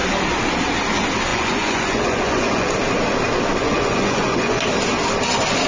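A serving spoon clicking and scraping against a plate a few times about four and a half seconds in as cooked curry is spooned onto it, over a steady background hiss.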